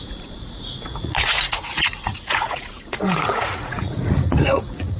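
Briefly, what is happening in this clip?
Irregular knocks and handling noises on a fishing kayak, with some water sloshing, as the angler takes up a spinning rod to reel.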